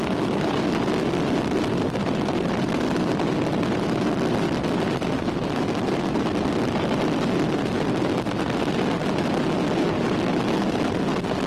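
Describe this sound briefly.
Aerial fireworks barrage from a Chiarappa Fireworks display: many shells bursting on top of one another so fast that the reports merge into one loud, continuous rumble.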